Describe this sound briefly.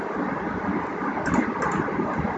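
A handful of scattered clicks from computer keyboard keys and a mouse, made while placing cursors and pasting text, over a steady background hiss.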